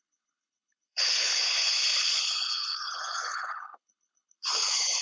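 A man's two long, audible breaths: the first lasts about three seconds and slowly fades, the second is shorter and starts about half a second after the first ends.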